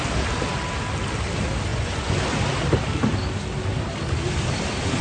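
Beach ambience: steady wash of surf with wind buffeting the microphone.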